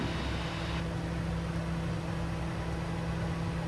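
Steady cockpit drone of a Piaggio P180 Avanti in the climb: its twin pusher turboprops and the airflow make a constant low hum over an even rushing noise.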